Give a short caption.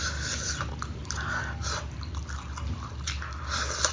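Close-up chewing and biting into a fried chicken wing coated in sticky spicy sauce, with irregular small crackles and clicks of mouth and meat.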